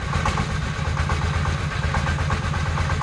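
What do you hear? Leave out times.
Single-cylinder diesel engine of a công nông farm tractor-truck running with a steady clatter as it pulls its loaded trailer.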